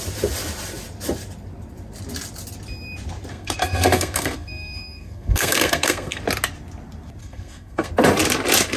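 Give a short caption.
Groceries being taken out of a refrigerator.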